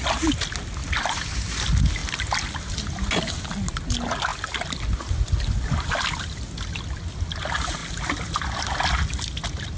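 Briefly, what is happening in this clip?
Hands splashing and sloshing in a shallow muddy puddle in short, irregular bursts while groping for fish by hand.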